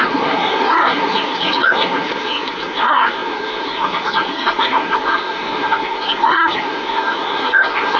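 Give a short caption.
Female yellow-billed pintail calling to her ducklings.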